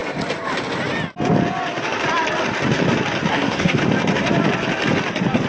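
Crowd noise at a football game: many voices talking and shouting at once in a dense, steady din. The sound cuts out for an instant about one and a half seconds in.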